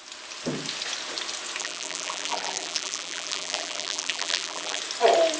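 Potato slices and sucuk sausage sizzling and crackling in oil in a frying pan. A soft knock about half a second in and a couple of short clatters near the end.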